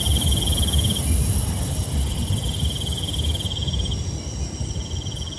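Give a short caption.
Night insects, crickets chirping.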